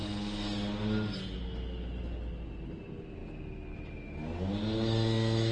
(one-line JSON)
{"title": "walsdorf, gaardewee, street construction", "date": "2011-09-18 16:25:00", "description": "In the village at noon. The sound of a passing by construction wagon and other engines that are busy working on a new street surface.\nWalsdorf, Gaardewee, Straßenarbeiten\nGegen Mittag im Dorf. Das Geräusch von einem vorbeifahrendem Baufahrzeug und andere Motoren, die fleißig an einem neuen Straßenbelag arbeiten.\nWalsdorf, Gaardewee, travaux urbains\nMidi au village. Le bruit d’un véhicule de travaux qui passe et d’autres engins occupés à réaliser un nouveau revêtement pour la chaussée.", "latitude": "49.93", "longitude": "6.17", "altitude": "395", "timezone": "Europe/Luxembourg"}